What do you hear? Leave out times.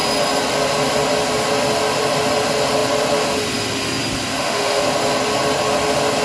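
Vacuum motor of a mattress-cleaning machine running steadily with a humming note as its hand tool is drawn over the mattress fabric.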